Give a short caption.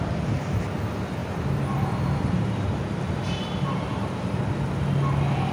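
Steady low background hum with faint distant voices.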